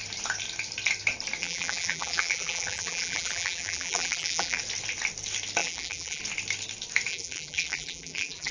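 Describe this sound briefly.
Cumin seeds and bay leaves sizzling in hot oil in a kadhai, a steady hiss with many small crackles.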